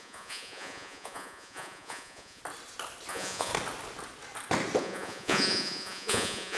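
Table tennis rally: the ball clicking sharply off paddles and the Stiga table several times a second, with each hit echoing in a gym hall. The hits get louder in the second half.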